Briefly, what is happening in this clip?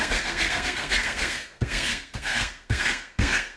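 Hand sanding of metal pocket knife parts with sandpaper.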